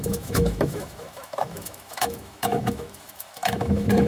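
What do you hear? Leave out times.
Hand tools clinking and knocking on the steel of a hydraulic ram cylinder during reassembly: a scatter of sharp metallic taps.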